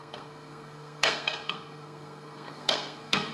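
Metal kebab skewers knocking against an iron tawa as they are handled: a sharp metallic clank about a second in followed by two lighter knocks, then two more clanks near the end.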